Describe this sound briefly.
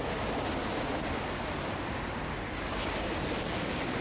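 Surf on a sandy beach.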